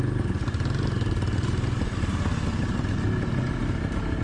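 Sherco X-Ride 290 trail motorcycle's single-cylinder two-stroke engine running steadily.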